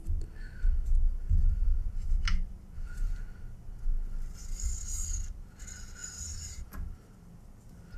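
Paracord being threaded and pulled through a bracelet weave on a jig, with a fid pushed through the knots: cord rubbing and rustling, low bumps from handling, and a couple of small sharp clicks.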